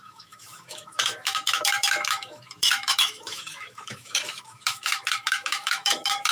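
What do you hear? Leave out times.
A metal spoon beating raw egg in a steel bowl.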